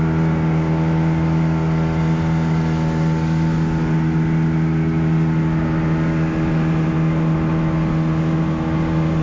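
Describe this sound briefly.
A boat's outboard motor running steadily at a constant speed, with a steady hiss over it.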